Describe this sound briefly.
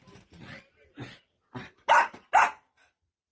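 Small white dog barking in short, sharp barks, in quick pairs and runs of four to six.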